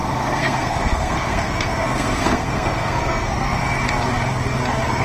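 E-cross EC500s electric pit bike ridden along a rough dirt trail, giving a steady running noise with a few sharp knocks from the bumps.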